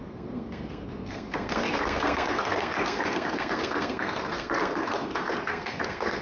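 A group of children clapping in applause, the clapping starting about a second in.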